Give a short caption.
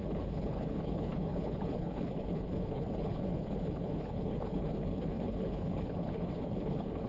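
Vehicle engine and tyres on a dirt road, heard from inside the cab: a steady low rumble as it drives slowly.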